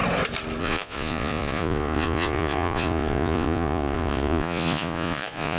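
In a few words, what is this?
skateboard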